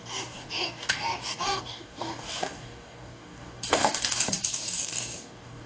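A clear plastic bin being handled by a baby: small knocks and clicks, then a longer rattling clatter about four seconds in that lasts about a second and a half.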